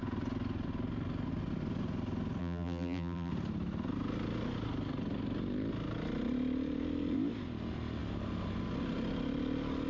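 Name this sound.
motorcycle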